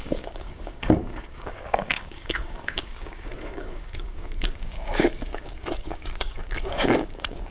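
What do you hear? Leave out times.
A person biting into and chewing sauce-coated fatty pork held in the hands, in a rapid, irregular run of short bites, crunches and chewing sounds.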